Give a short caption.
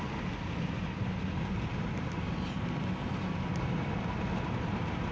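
Steady road noise inside a car's cabin while driving at highway speed, a constant low rumble.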